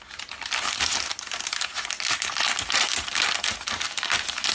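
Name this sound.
plastic bag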